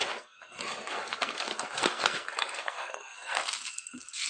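A clear plastic bag of green gram crinkling and rustling as it is handled and scooped from with a spoon, louder near the end.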